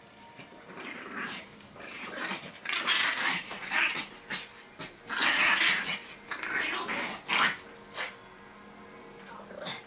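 Dogs growling in a play-fight, with a small dog squaring up to a much larger one over a toy. The growls come in repeated bursts, loudest in the middle, with a few short sharp sounds near the end.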